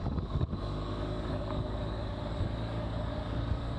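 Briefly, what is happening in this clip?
BMW R1200GS flat-twin engine running at a steady cruising speed, with wind rushing over the camera microphone and road noise.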